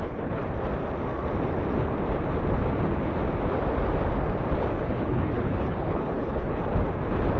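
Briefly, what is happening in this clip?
Steady rush of wind on the microphone of a moving recumbent bike, mixed with the rolling noise of its tyres on asphalt.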